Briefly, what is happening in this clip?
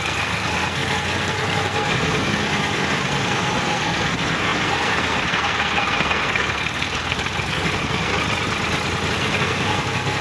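Sonalika DI-50 RX tractor's diesel engine running steadily while the tractor is driven along, heard from the driver's seat.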